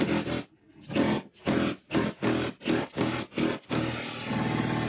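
Cordless impact wrench hammering on a seized, rusted bolt. It fires in short trigger bursts, about three a second, then runs continuously near the end.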